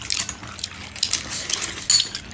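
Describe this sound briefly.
Chopsticks picking through cooked clams in a stainless steel bowl, the shells clicking against each other and against the bowl. Many irregular light clicks and taps, some with a brief metallic ring.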